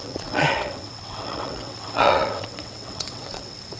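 Two short, breathy sniffs from a person close to the microphone, about a second and a half apart, over a faint steady high-pitched tone.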